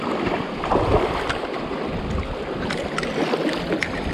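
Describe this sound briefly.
Steady rush of river water with wind buffeting the microphone.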